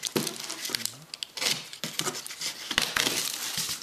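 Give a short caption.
Cardboard box being opened and its flaps and packing handled: a run of clicks, creaks and crinkles.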